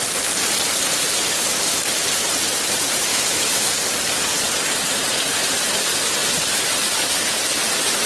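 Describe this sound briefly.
Heavy rain falling steadily, a dense even hiss of drops.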